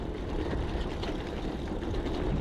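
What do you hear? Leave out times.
Oggi Velloce gravel bike rolling over a stony road: its low-pressure tyres rumble and the bike rattles with many small, irregular knocks.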